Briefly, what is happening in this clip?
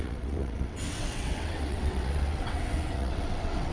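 Diesel bus engines running as buses stand and pull through a bus stand.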